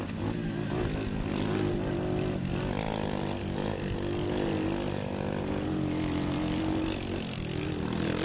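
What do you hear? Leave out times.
Small moped engine running hard under racing load, heard from on board. Its pitch climbs and drops again and again as the rider accelerates, changes gear and backs off for corners.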